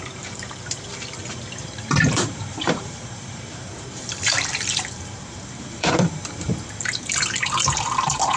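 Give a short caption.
A metal cooking utensil clinking against a pan of frying or simmering food, about fifteen sharp knocks spread irregularly, over a faint liquid bubbling.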